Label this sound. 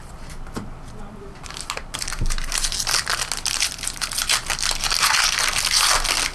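card pack wrapper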